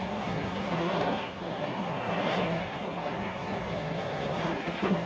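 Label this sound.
train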